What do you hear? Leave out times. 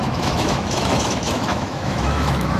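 Vehicle engine running, heard from inside the cabin, its pitch climbing and dropping back several times as it shifts through the gears.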